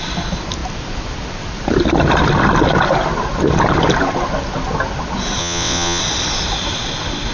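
Scuba diver's regulator breathing underwater: a crackling rush of exhaled bubbles for about two seconds, then a hissing in-breath through the regulator for about a second near the end, over a steady low underwater rumble.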